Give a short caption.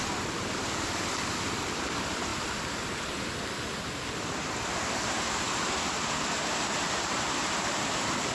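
Floodwater rushing and pouring steadily.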